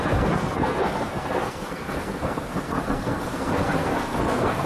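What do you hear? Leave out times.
Heavy rain pouring down, with thunder rumbling under it. The loudness surges unevenly.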